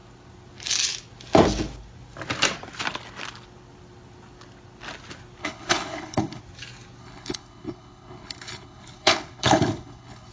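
Handling noise: scattered sharp clicks, knocks and crackling rustles, the loudest a sharp knock about one and a half seconds in and another pair near the end, over a faint steady hum.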